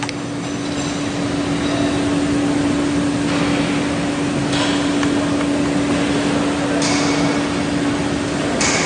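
Steady machine hum holding one constant tone under a hiss that swells a few times, with a few light metallic clicks near the start as the dial indicator's arm and clamp are handled.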